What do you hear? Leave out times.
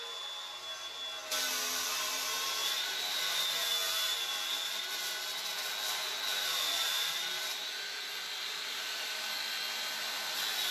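Makita angle grinder with a disc cutting into ash wood: a steady high motor whine whose pitch sags and recovers as the disc bites and is eased off, over the harsh noise of wood being ground away.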